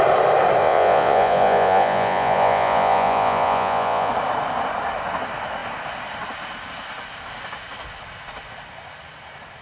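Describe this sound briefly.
A two-car orange diesel railcar train passing.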